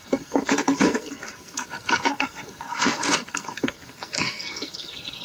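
Handling sounds while sorting live crayfish: the nylon mesh of a crayfish trap rustling, with scattered clicks and clatters of plastic as crayfish are taken out and put into a clear plastic container. A few sharper clicks come about half a second in and one near the end.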